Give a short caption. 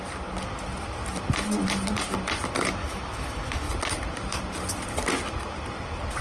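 A deck of tarot cards being shuffled by hand: irregular sharp clicks and slaps of the cards.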